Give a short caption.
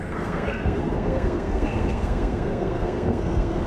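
R46 subway car running on the track, heard from inside the car.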